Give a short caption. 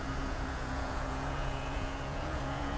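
Single-cylinder four-stroke motorcycle engine running at a steady cruise, heard from the rider's own bike over steady wind rumble on the microphone.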